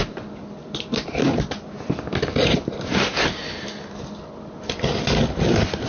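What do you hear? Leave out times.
Cardboard box and plastic packaging being opened and handled: irregular tearing and crinkling with scattered knocks.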